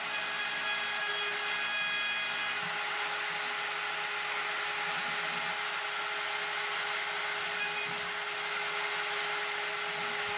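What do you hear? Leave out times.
X-Carve CNC router milling: its spindle motor runs with a steady high whine and cutting noise.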